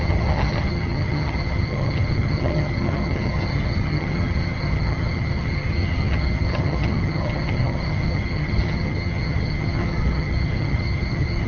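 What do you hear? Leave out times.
Insects trilling steadily.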